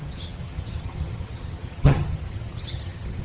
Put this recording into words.
recorded june 1, 2008 - project: "hasenbrot - a private sound diary"